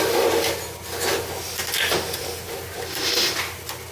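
Small metal clicks and scrapes as a snap ring is worked by hand onto the shaft of a lawn tractor's variable speed drive pulley, without snap ring pliers. A few separate scrapes, with the sharpest click about two seconds in.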